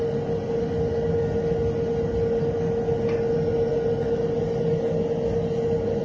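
A steady hum with one held mid-pitched tone, unchanging throughout.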